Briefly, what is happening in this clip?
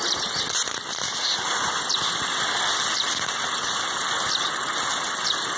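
Steady background hiss broken by scattered clicks and knocks of fingers handling the phone.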